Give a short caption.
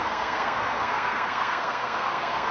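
Steady freeway traffic noise blended with a long freight train of loaded hopper cars rolling past.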